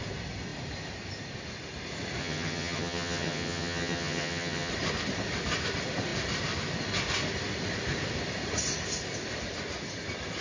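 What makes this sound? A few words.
freight train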